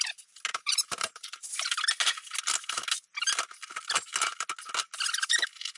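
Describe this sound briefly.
Irregular high-pitched squeaks, scrapes and small knocks as an integrated under-counter fridge is pushed back into its kitchen cabinet housing and handled.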